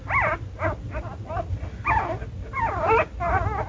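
A litter of young Shetland sheepdog puppies whimpering and squealing: a steady run of short, high cries that rise and fall, several a second, overlapping one another.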